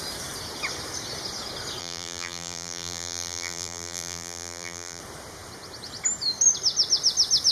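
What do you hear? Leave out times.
Songbirds calling over a steady outdoor background.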